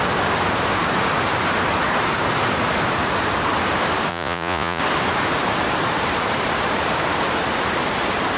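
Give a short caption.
Steady rushing noise, even throughout.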